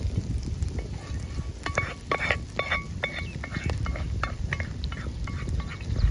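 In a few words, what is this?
frying food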